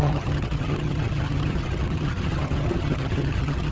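Loud, steady low rumbling noise from a faulty recording microphone, filling the pause without any speech.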